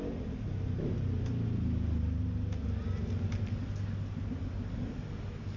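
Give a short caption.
A motor vehicle passing on the street.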